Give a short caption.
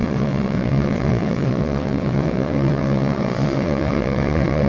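Steady hum of an aircraft's engines as the plane taxis slowly before take-off, a constant low drone with noise over it and no change in pitch.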